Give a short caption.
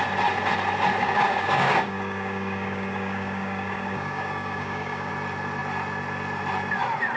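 Vorwerk Thermomix TM5 running at speed 8, its blade whipping cold milk and sunflower oil into cooking cream.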